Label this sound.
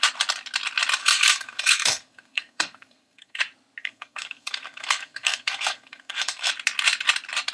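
Rubik's cube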